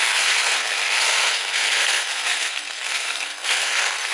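Shiny foil wrapping of a chocolate Easter egg being crinkled and torn open by hand, crackling in uneven surges, strongest at the start and again near the end.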